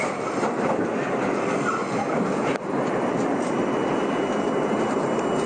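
Budd-built R32 subway car running through a tunnel, heard from inside the front car: a steady, loud noise of steel wheels on the rails. About halfway through, a thin, steady high tone sets in.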